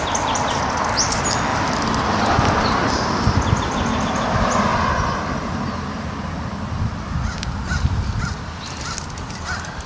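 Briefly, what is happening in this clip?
Wind rushing over a handheld phone microphone and bicycle tyres rolling on an asphalt trail, a steady noisy rumble.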